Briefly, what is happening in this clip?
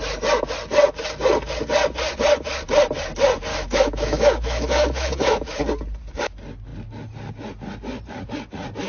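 Hand saw cutting a rebate into a softwood timber batten.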